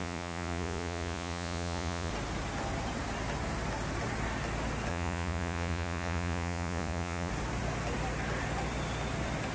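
Floodwater rushing over a broad stone weir and down a rocky waterfall cascade, a steady, unbroken rush of white water. The voices of a crowd are mixed in.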